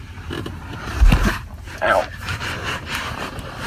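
A person squeezing into the driver's seat of a small roadster: handling and shuffling, with one heavy, deep thump about a second in as the body drops into the seat or knocks against the car.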